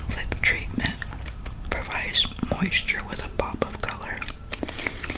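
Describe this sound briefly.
Grape bubble gum being chewed close to a binaural microphone: a steady run of small wet smacks and clicks.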